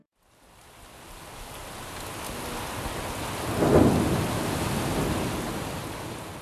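Thunderstorm: a steady hiss of heavy rain, with a clap of thunder rumbling low about four seconds in, the loudest moment. The sound fades in at the start and fades out at the end.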